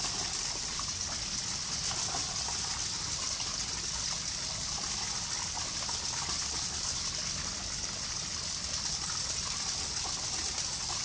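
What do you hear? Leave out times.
Steady outdoor ambience: an even, unbroken hiss with a low rumble underneath, with no distinct events.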